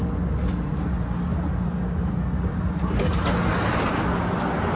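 CTA 2600-series rapid-transit car standing at a platform with a steady low hum from its equipment; about three seconds in there is a knock and the sound turns suddenly louder and hissier as the doors open onto the platform.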